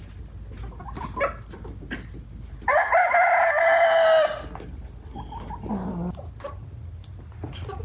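A rooster crows once, loud, about two and a half seconds in, for about a second and a half, ending on a held note. Fainter short bird calls are heard before and after it.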